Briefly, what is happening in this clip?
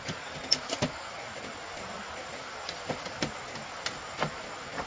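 About ten scattered light knocks and clacks at irregular intervals, over a steady high-pitched insect drone.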